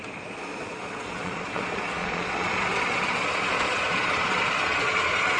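Piko N-scale BR 442 Talent 2 model train, five cars, running along the track with the steady whir of its motor and wheels. The whir grows louder over the first few seconds as the train comes close, then holds.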